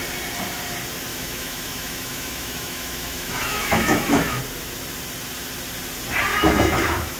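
Feeler VMP-1100 vertical machining center moving its axes under power: two bursts of motor and slide noise, each about a second long, about three and a half and six and a half seconds in, the second one louder. They ride over the machine's steady hum.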